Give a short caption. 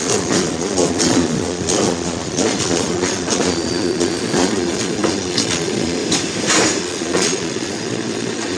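Passenger train arriving slowly, its carriages rolling past with wheels clicking over the rail joints.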